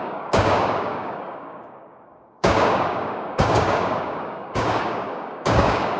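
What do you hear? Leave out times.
Around twenty 9 mm pistol shots fired at an irregular pace, some in quick doubles, from a Ruger MAX-9. Each shot has a long echoing tail in the indoor range.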